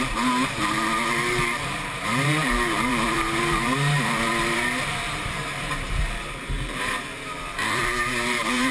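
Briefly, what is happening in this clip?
Motocross bike's engine, heard close up from the rider, revving up and dropping back over and over as it is ridden hard through gear changes and corners.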